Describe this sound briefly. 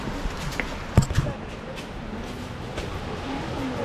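People's voices.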